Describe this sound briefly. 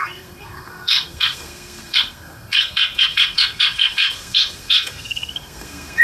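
Common iora (cipoh / sirtu) singing in a cage.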